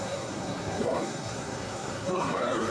Pagari Shop, Pagari Estonia
sounds captured inside the local shop. recorded during the field work excursion for the Estonian National Museum.
Ida-Virumaa, Estonia, 6 July 2010